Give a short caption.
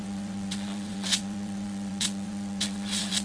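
High-voltage flash tester running at 3750 volts with a steady hum, and faint irregular ticks and crackles of small sparking as the probe is held on the wires. The tester does not trip: the connector's insulation holds.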